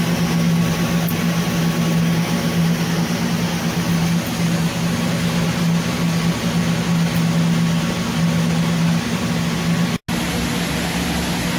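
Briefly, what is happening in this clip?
TIG welder's arc running on a steel exhaust tube joint.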